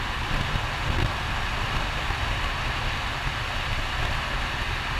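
VW Beetle 1303's rear air-cooled flat-four running steadily on the move, heard from inside the cabin as a low hum under an even hiss of road and wind noise. A single sharp knock sounds about half a second in.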